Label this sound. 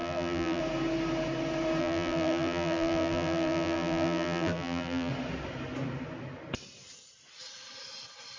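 lathe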